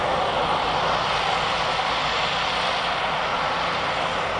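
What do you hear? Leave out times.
Walter M601 turboprop of a Turbine Legend kit plane running at taxi power, with its three-bladed propeller turning.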